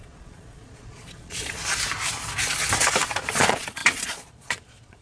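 Sheets of paper being handled and flipped, rustling and crinkling for about three seconds, with a couple of sharp clicks near the end.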